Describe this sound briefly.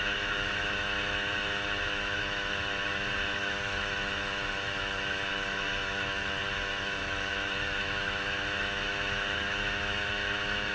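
Derbi Senda 50's two-stroke single-cylinder engine pulling through the gears.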